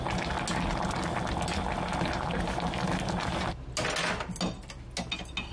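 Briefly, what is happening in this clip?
A spatula scraping and stirring along the bottom of a stainless steel pot of thick, simmering noodle soup, to keep the noodles from sticking.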